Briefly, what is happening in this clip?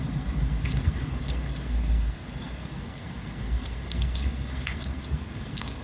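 Paper strips rustling and crinkling as they are bent up and pressed onto a glued spool.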